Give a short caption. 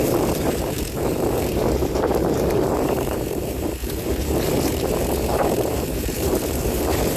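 Wind noise on the microphone and tyre rumble from a bicycle riding over a dirt track, a steady low rushing broken by occasional sharp clicks and rattles from the bike over bumps.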